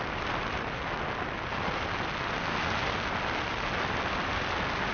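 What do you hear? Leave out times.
Steady rushing airflow on the onboard camera of an FPV Raptor model plane in flight: a loud, even hiss with no clear motor tone.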